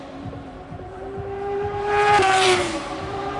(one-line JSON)
{"title": "Towcester, UK - british motorcycle grand prix 2022 ... moto two ...", "date": "2022-08-06 10:55:00", "description": "british motorcycle grand prix 2022 ... moto two free practice three ... zoom h4n pro integral mics ... on mini tripod ... plus disco ...", "latitude": "52.08", "longitude": "-1.02", "altitude": "158", "timezone": "Europe/London"}